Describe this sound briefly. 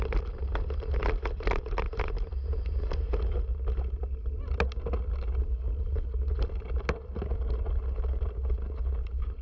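Heavy wind buffeting on the microphone of a handlebar-mounted camera as a 2014 Breezer Repack Team mountain bike descends a dirt trail at speed, with tyre noise and frequent sharp clicks and knocks from the bike rattling over bumps.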